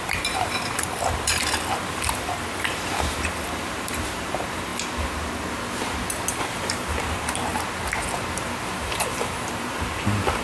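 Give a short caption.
A person chewing a mouthful of samhap (fermented skate with boiled pork and kimchi) close to a clip-on microphone: soft, wet mouth sounds with scattered small clicks.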